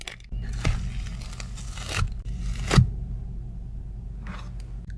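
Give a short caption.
Metal ice-cream scoop scraping and crunching through icy frozen sorbet in a plastic tub.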